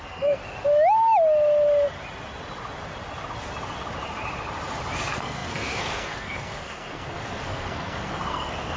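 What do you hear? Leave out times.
Punai walik jawa, a green pigeon, calling in loud pure whistles. Each phrase mixes short notes that swoop up and fall back with longer notes held level.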